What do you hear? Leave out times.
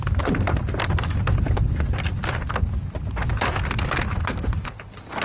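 Wind rumbling on the microphone, with many scattered sharp crackles and clicks.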